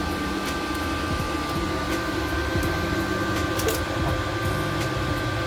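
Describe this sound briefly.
TIG welder running an arc at about 50 amps on a thin 18-gauge steel two-stroke expansion chamber: a steady electrical hum and hiss with two constant high-pitched tones.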